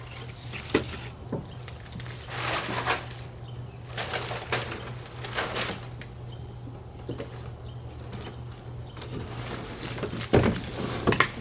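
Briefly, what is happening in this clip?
A small wooden train car on pneumatic wagon wheels being handled and pulled by hand over grass and dry leaves: scattered knocks and clicks.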